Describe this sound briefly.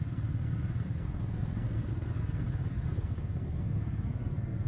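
Motorcycle engine running steadily under way, a low even drone heard from the bike itself.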